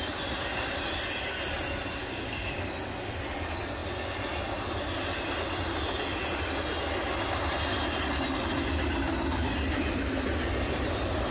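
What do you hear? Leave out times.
Intermodal freight train's container well cars rolling past on the rails: a steady rumble and clatter of steel wheels on track.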